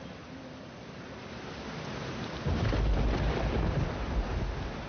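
Steady rain, with a deep roll of thunder breaking in about two and a half seconds in and rumbling for a couple of seconds.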